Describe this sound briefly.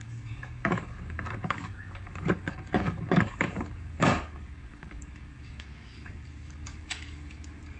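Clicks and knocks of hard plastic controller-panel parts being handled and pressed into place.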